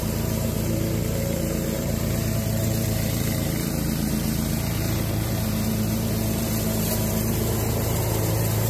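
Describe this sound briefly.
Toro Proline 60-inch mower's engine running steadily, driving its blower attachment as it picks up leaves into the collection bucket.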